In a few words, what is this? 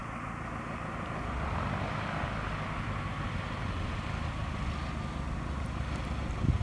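airplane engine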